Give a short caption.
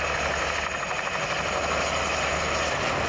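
Mil Mi-2 helicopter in low flight: the high, steady whine of its twin turboshaft engines over the continuous chop of the main rotor.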